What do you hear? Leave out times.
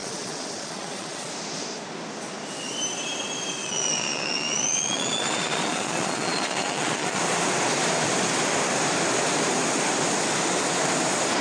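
New York City subway train pulling into the station.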